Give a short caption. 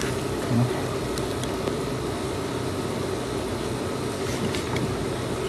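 Steady faint background hiss with a few faint clicks and taps as a kitchen knife cuts through a plucked quail carcass on a wooden chopping block.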